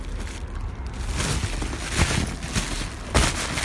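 Bubble wrap crinkling and rustling as it is handled, with a few sharp crackles, the loudest about three and a half seconds in.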